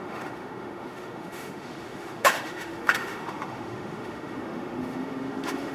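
Two sharp knocks about half a second apart, the first the louder, then a fainter click near the end, over a steady low outdoor rumble.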